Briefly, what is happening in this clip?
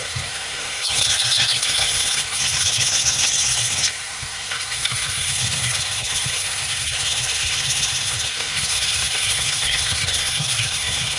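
A small handheld power tool running and grinding against a file-steel blade.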